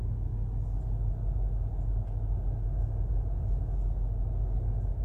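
Steady low rumble of a BMW's engine and running gear, heard inside the cabin as the car reverses slowly.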